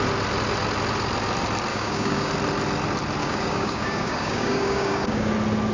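John Deere 8220 tractor's six-cylinder diesel engine running as it pulls a loaded trailer slowly past, mixed with the drone of a combine harvester working alongside. The engine note shifts a little over four and a half seconds in.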